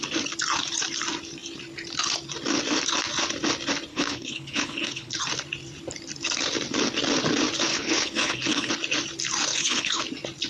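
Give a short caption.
A person biting into and chewing chunks of fluffy, snow-like frozen ice, giving repeated bursts of rapid crisp crunches. The audio is sped up to double speed.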